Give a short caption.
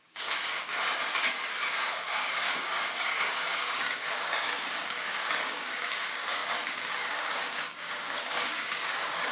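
Leinbrock's Ideal hand-cranked coffee grinder grinding whole coffee beans.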